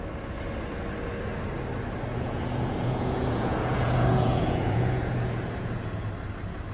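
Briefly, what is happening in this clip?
A 2004 International 4300 flatbed truck's DT466 inline-six diesel engine running as the truck is driven up and down the street.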